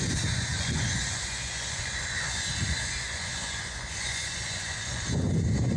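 Freight train of open gondola wagons rolling past: a continuous rumble of wheels on rail with a steady hiss above it. It eases through the middle, then jumps abruptly louder about four and a half seconds in.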